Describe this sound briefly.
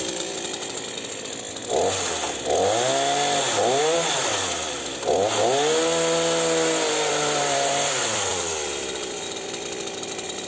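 Titan TTL759CHN 40 cc two-stroke petrol chainsaw running, revved up and down several times and dropping back to idle between revs.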